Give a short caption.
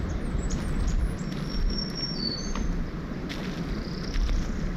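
Small birds chirping and whistling.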